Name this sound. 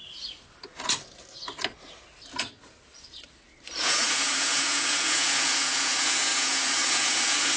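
power drill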